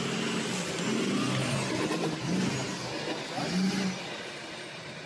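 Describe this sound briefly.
Off-road pickup truck's engine revving hard under load in repeated surges, its pitch rising and falling as it claws up a steep dirt bank.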